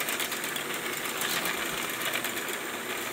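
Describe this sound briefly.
Electric hand mixer running with its wire beaters whipping cream in a glass bowl.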